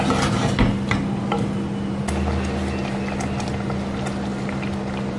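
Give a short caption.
A wooden spoon stirring curry in a clay pot, with scattered knocks and scrapes against the pot over a steady low hum.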